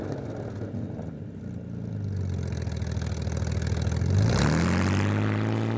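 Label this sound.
car engine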